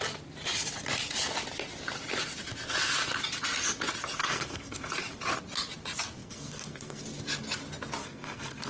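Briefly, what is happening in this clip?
Printed cardstock being handled, folded and creased, with tabs pushed into place: clusters of crisp paper rustling and small clicks, broken by short pauses.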